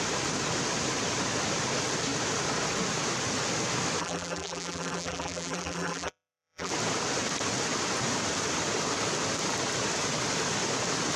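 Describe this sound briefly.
Shallow stream rushing steadily over rocks.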